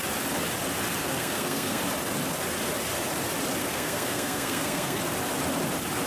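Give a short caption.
Heavy rain falling steadily: a dense, even hiss.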